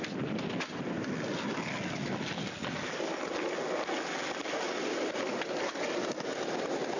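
Skateboard wheels rolling on concrete: a steady loud rumble that cuts in suddenly, with a few sharp clacks of the board.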